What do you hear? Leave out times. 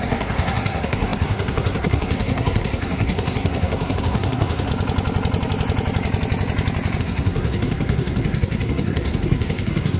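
Single-cylinder diesel pump-set engine (an 8 hp Bharat) running steadily with its rapid, even thumping exhaust beats, over the rush of water pouring from the pump's outlet pipe into the field channels.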